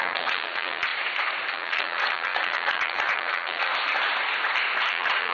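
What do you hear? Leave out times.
A crowd suddenly breaks into loud cheering, shouting and clapping, which keeps up without a pause.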